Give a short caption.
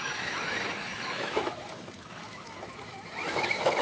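Electric motors and gear drives of RC scale crawler trucks whining in bursts as they crawl over roots and rocks, over the steady sound of water trickling down the bank.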